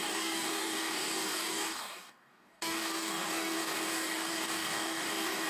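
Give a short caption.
Electric drill running steadily with a 10 mm tile drill bit grinding through a ceramic tile: a constant motor whine over a gritty hiss.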